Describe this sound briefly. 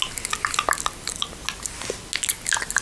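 Wig hair being combed and handled close to the microphone, giving dense crackling and scratching in irregular bursts.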